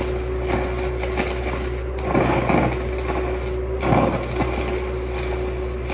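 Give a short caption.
An engine-driven 800-amp welder running steadily.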